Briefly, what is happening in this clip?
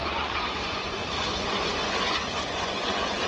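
Steady, continuous jet noise from a formation of BAE Hawk T1A jets, each powered by a single Adour turbofan engine, flying past in the sky.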